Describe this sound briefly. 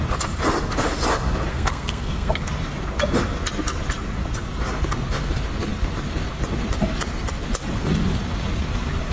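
Close-miked eating of glass noodles: slurping and chewing with wet mouth clicks.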